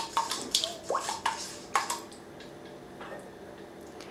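Silicone spatula stirring a thin milky liquid in a stainless steel pot: a quick run of splashy scrapes and taps against the pot, which stops about two seconds in.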